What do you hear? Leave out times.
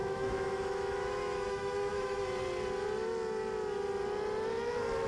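FPV racing quadcopter's brushless motors and propellers whining, heard from the onboard camera; several close pitches rise and fall together as the throttle changes.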